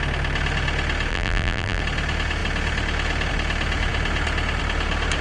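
An engine idling steadily: a low, even hum with a fast regular beat.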